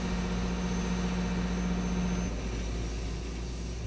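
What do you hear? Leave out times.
Diesel engines of Bell articulated dump trucks running at raised revs while tipping iron ore.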